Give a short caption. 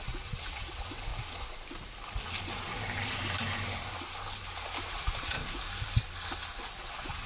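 Water splashing and churning as a moose and its calf lunge through a shallow pond, with heavy low thuds and a few sharp clicks scattered throughout.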